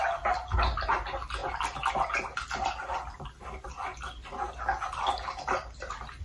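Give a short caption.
A hand swishing and stirring water in a metal cooking pot, mixing semi-permanent hair dye into it.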